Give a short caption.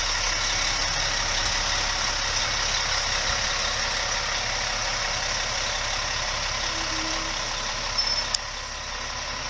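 Fire engine's diesel engine running steadily as the truck backs slowly into the firehouse bay.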